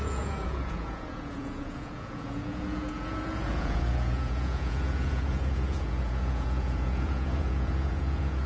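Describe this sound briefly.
MAN diesel engine of an Alexander Dennis Enviro 300 bus heard on board while under way, its cooling fan audible, with an engine note that the uploader calls poorly sounding.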